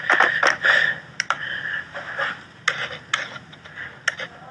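Rustling and a scattering of sharp clicks from a camera being handled and moved.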